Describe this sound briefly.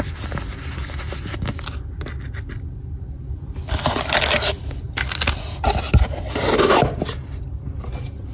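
Wrapped baseball card packs and their cardboard box being handled: a few light clicks.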